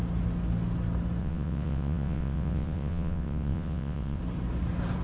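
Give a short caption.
Car engine and tyre noise heard from inside the cabin at steady highway speed: an even, low hum that does not change.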